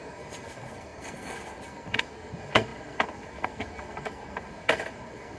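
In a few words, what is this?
folding chair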